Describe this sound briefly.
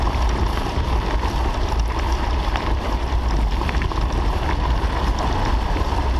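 Wind buffeting a handlebar-mounted camera's microphone over the steady rumble and crunch of mountain-bike tyres rolling on a gravel road, with scattered small ticks of grit.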